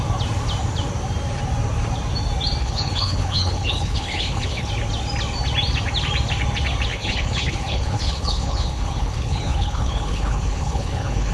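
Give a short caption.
Outdoor ambience.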